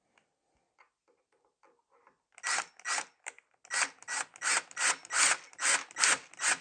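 Cordless drill-driver driving a wood screw straight into the edge of 10 mm plywood without a pilot hole. After a few faint clicks, the screw grinds in with loud rasping pulses about three a second over a steady motor whine, splitting the plywood.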